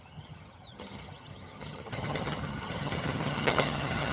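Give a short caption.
Electric passenger train passing close by a level crossing.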